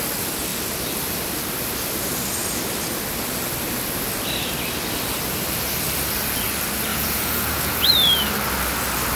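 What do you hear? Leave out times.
Open-field ambience: a steady soft hiss, with a bird's short, high whistle sliding downward a few times.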